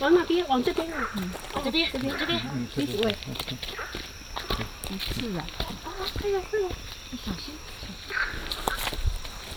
Night walk in the mountain, Frog sounds, Firefly